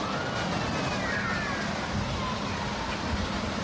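Water cascading from a splash pad's tipping bucket, a steady rushing splash, with faint distant voices of children playing.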